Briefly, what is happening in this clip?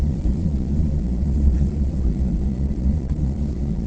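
Airbus A320 cabin noise heard from a rear window seat: a steady low rumble of the engines and airframe as the plane moves on the ground.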